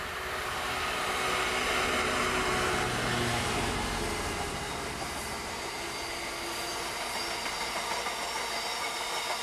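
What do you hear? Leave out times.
Freightliner Class 66 diesel locomotive hauling a container freight train.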